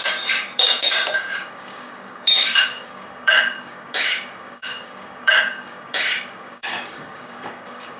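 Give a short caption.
A utensil scraping and knocking against a ceramic mixing bowl to get out the meatloaf mixture: about a dozen sharp clinks, each ringing briefly.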